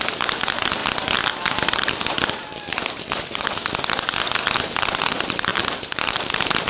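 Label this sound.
fireworks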